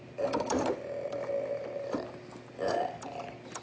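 A child's voice making a drawn-out, wordless dinosaur noise for a toy dinosaur that has just been asked to speak, then a shorter one near three seconds in. A few light knocks come from the toys being handled.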